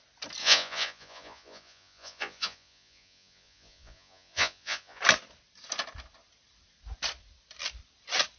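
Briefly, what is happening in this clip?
Irregular sharp knocks and taps, some in quick pairs, as of hand work striking something hard.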